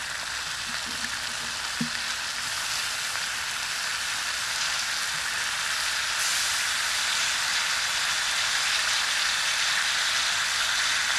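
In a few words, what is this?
sizzling meat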